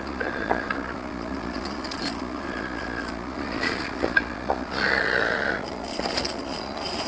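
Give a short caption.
Scattered clicks, knocks and scraping of hands and tools working a serpentine belt onto the engine's pulleys.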